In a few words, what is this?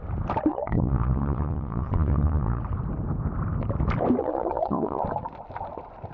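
water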